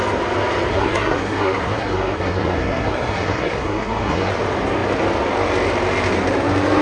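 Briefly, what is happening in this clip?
MotoGP racing motorcycles running on the circuit out of sight, their engine notes climbing and falling in pitch through the gears as they accelerate and brake, several bikes overlapping over a steady drone.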